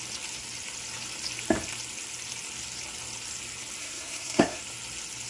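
Chicken pieces searing in oil in a pan on an electric stove over medium heat, a steady sizzle, with two sharp knocks about one and a half and four and a half seconds in.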